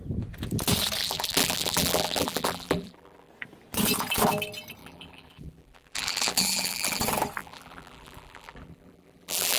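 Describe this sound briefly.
A car tyre crushing small objects one after another, in several separate bouts of cracking and crunching: plastic puzzle cubes breaking apart, coloured pencils snapping, and a wrapped wafer bar being flattened.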